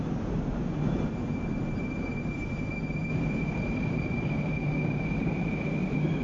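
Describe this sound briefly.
Moscow metro train running: a steady loud rumble of wheels and rails.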